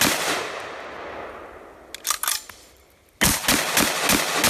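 Leader Designs T2 MK5 semi-automatic rifle in 5.56 firing. Two shots come right at the start, then two fainter clicks about two and a half seconds in. A fast string of five shots follows, about three a second, with each shot echoing after it.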